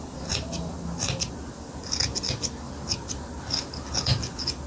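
Scissors snipping irregularly through the yarn of a wool pompom, trimming it round; faint snips come about a second apart, the sharpest a little after four seconds in.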